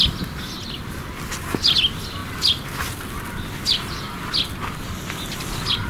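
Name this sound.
bird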